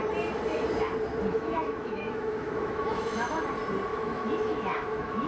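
JR East E233-7000 series electric train running, heard from inside the car: loud, continuous running noise from wheels and rails with a steady high whine held throughout.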